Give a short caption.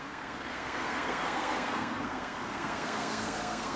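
Exhaust note of a 2013 Honda CBR400R's parallel-twin engine through an Arrow slip-on muffler, running on the stand.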